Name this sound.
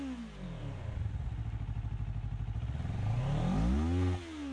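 motorcycle engine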